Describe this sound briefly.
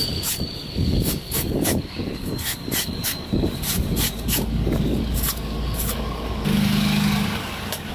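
A machete chopping into a green coconut on a wooden stump: a run of sharp, irregular chops. Under it runs the steady low hum of an engine.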